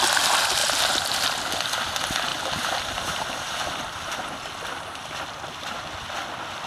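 A dog bounding into shallow water and splashing, loudest at the start, the splashing fading away as it swims off across the lake.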